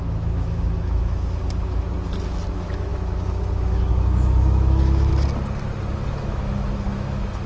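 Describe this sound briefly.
Triumph Vitesse 2-litre straight-six engine driving along, heard from the open-top cockpit.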